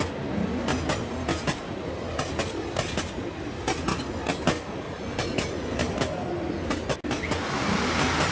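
HO-scale model train cars rolling along the track, heard from a camera riding on the train: a steady rumble with irregular sharp clicks as the wheels cross the rail joints. About seven and a half seconds in it turns to a denser hiss.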